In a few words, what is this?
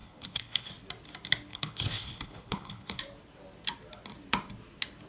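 loom hook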